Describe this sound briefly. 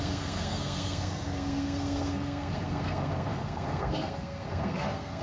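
Liebherr R 946 crawler excavator's diesel engine running steadily under load, with wavering whines as it swings and works the bucket.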